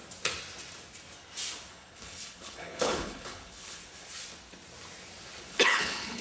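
Aikido breakfalls on a padded mat floor: four sharp slaps and thuds as thrown partners land, the loudest about halfway through and near the end, each with a short echo.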